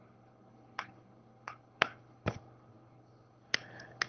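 Seven short, sharp clicks at uneven intervals, the loudest right at the end, over a faint steady hum.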